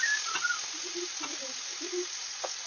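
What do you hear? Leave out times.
Food frying in oil in a non-stick kadhai, sizzling steadily.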